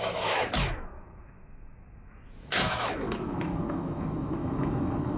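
Fingerboard on a desktop: its tail cracks against the wood and it lands with a clack at about one second and again at nearly three seconds, with the small wheels rolling across the desk in between and after. The sound is slowed down for slow motion, so it turns dull and muffled after the first clack.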